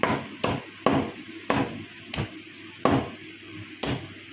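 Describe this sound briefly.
Steel meat cleaver chopping skinless chicken through the bone into small pieces on a wooden butcher's block.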